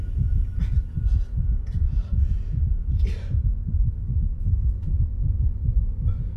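Loud, low, heavy throbbing like a pounding heartbeat runs throughout. A man's pained gasps break in over it several times, the strongest about three seconds in.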